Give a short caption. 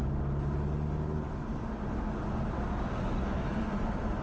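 A moving car's engine and tyre noise, steady throughout.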